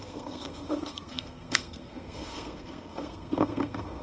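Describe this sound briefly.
A sheet of paper being folded by hand: irregular rustling, crinkling and scraping as fingers press creases and slide the paper over the desktop, with a few sharp crackles as folds are snapped flat.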